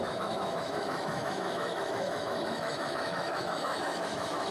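Gauge 1 model steam locomotive running with its coaches, giving a steady, rapid, even chuffing of several beats a second.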